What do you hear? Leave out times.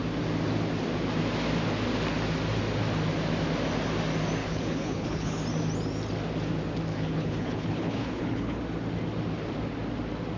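Engine of a wooden motorboat running steadily at cruising speed, a low drone over the rush of water along the hull and wind on the microphone.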